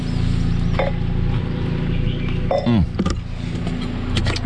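A steady low mechanical hum, like a motor running. Faint clicks come about a second in and near the end, and a short falling voice-like sound comes about three seconds in.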